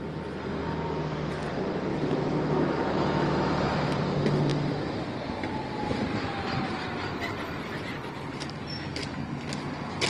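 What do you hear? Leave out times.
A motor vehicle's engine running.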